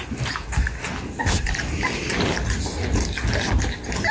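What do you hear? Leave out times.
Six young Bull Terrier puppies eating soft mush from stainless steel bowls.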